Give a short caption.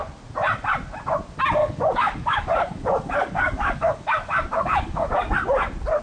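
Terriers barking at a wild boar they are holding at bay.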